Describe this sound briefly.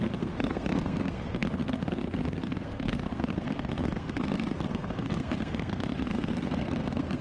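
Large aerial fireworks display in a sustained finale barrage: dense, overlapping shell bursts and crackle, one after another.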